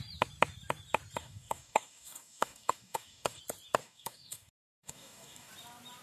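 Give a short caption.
Cleaver mincing garlic on a round wooden chopping block.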